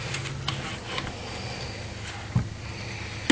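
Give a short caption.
Adjustable wrench clicking and knocking on a fitting at the base of a two-stroke chainsaw's cylinder as it is turned: scattered small metallic clicks.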